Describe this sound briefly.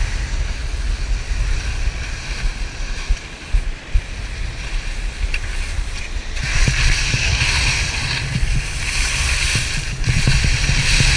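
Wind rumbling on the microphone.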